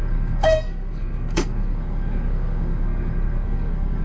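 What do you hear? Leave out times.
Train running on the rails.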